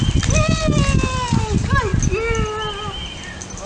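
A dog's paws running fast on a concrete driveway, a quick run of soft footfalls that stops about two and a half seconds in as she reaches her handler. Over it comes a woman's high, drawn-out praising voice.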